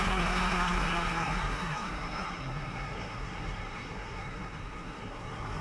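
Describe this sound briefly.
A vehicle engine on the move, its pitch stepping up and down as it shifts through gears.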